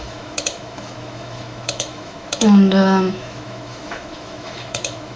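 Computer input clicks: a few sharp paired clicks spread through the span, about four in all. A short voiced 'um' comes about two and a half seconds in, over a steady low electrical hum.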